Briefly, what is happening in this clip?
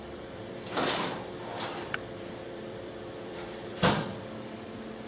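Steady hum of workshop machinery.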